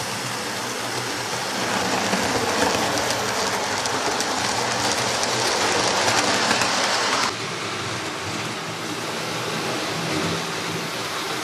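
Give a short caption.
Hornby OO gauge Class 43 HST model train running on its track: a steady whirr and rumble of the motor and wheels.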